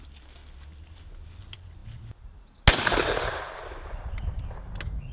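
A single shot from a Baikal IJ-58MA side-by-side shotgun's left barrel about two and a half seconds in, its report echoing away over the next couple of seconds. Before it, footsteps and rumble as people walk through grass.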